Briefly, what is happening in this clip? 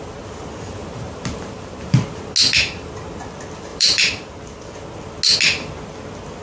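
Dog-training clicker clicking.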